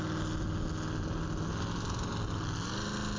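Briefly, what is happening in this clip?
Modified pulling tractor's engine under full load hauling a weight-transfer sled.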